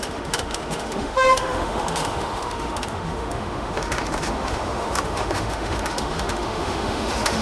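A short car-horn toot about one and a half seconds in, over street and kitchen background noise with scattered sharp clicks, and a louder low rumble near the end.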